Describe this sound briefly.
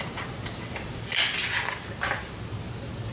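Soft clicks and paper rustles of a sticker being lifted off its sheet with tweezers and pressed onto a planner page. A handful of light ticks.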